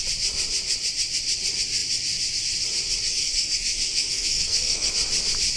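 A loud, steady chorus of cicadas buzzing, high-pitched and throbbing with a fast, even pulse.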